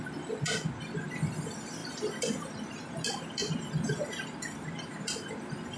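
Spatula stirring and scraping shredded chicken in a nonstick frying pan: soft scuffling throughout, with a few sharp clicks of the spatula against the pan.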